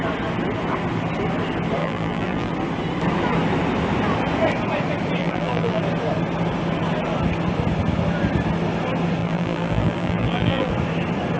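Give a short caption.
Steady low engine hum with the murmur of a crowd of people talking beneath it.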